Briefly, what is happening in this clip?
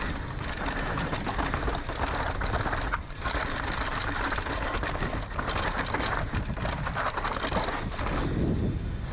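Mountain bike descending a rough dirt jump trail at speed: tyres running over dirt and loose gravel, the bike rattling and knocking over bumps and landings, with wind rushing over the camera microphone.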